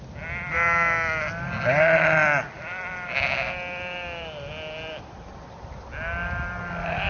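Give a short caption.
A flock of sheep bleating repeatedly.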